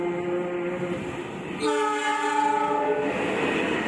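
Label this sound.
freight train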